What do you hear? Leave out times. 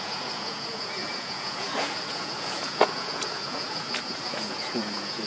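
Steady, high-pitched drone of insects in forest undergrowth.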